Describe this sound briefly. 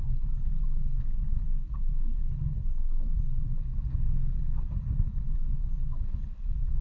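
A boat's outboard motor idling, a steady low rumble.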